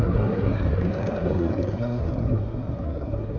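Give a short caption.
Alstom Citadis tram rolling past close by and pulling away along the track, its rumble slowly fading.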